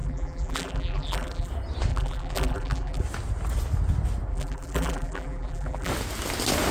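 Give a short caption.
Old polythene polytunnel cover being dragged off its frame.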